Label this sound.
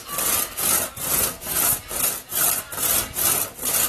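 crosscut saw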